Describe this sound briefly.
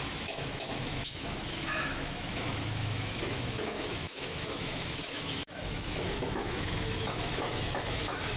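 Commercial kitchen clatter: metal spatulas knocking and scraping in iron karahi woks over the sizzle of mutton frying and a steady rumble from the gas burners.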